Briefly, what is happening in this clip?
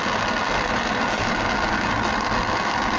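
Small handheld gas torch burning with a steady hiss as a steel knife blade is held in its flame to draw temper colour.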